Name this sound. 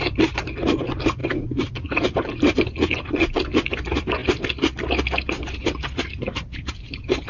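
chewing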